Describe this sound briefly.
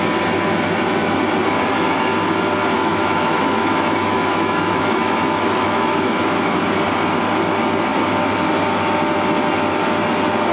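Forced-air 'rocket' (torpedo) space heater running: a steady, noisy rush of fan and burner with faint steady tones through it.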